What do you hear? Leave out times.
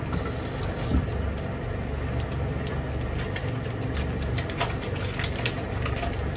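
Chikuwa curry simmering in a frying pan on a gas stove: small scattered bubbling pops over a steady low hum.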